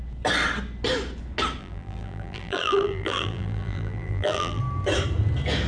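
Coughing: a string of about nine short coughs, one after another.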